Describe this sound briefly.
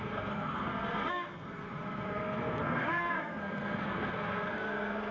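Thunder Tiger MTA4 S28 nitro RC monster truck's small two-stroke glow engine running hard as the truck drives up, its pitch rising and falling with the throttle.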